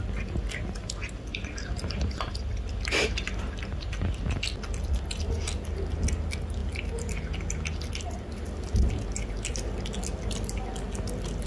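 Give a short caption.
Lynx point Siamese cat chewing and licking crumbled cooked egg yolk, a steady run of small wet mouth clicks and smacks as the sticky yolk sets him licking. Three louder bursts stand out.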